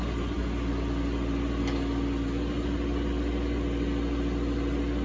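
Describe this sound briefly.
Kubota K008-3 mini excavator's three-cylinder diesel running steadily as the machine travels in reverse on its rubber tracks, with a constant engine hum and low rumble.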